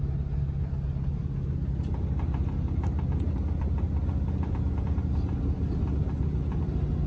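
Classic VW Beetle's air-cooled flat-four engine running steadily, heard from inside the cabin, with scattered light rattles and clicks.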